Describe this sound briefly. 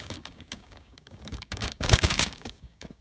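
Plastic wrapping on a DVD case being crinkled and torn open.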